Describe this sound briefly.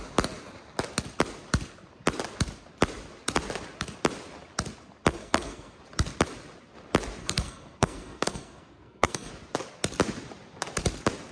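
XB4100 Air Force One Triplex fireworks compound cake firing its 1.2-inch shots.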